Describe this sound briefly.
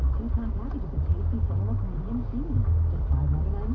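Jeep engine running at low revs in first gear as it crawls down a steep muddy trail, heard from inside the cab.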